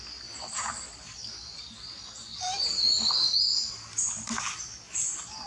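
Birds chirping and calling, faint, with a longer run of high chirps about two and a half seconds in and one sharp click shortly after.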